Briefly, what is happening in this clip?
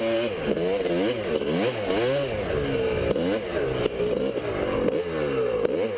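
A 1997 Suzuki RM250's two-stroke single-cylinder engine being ridden hard.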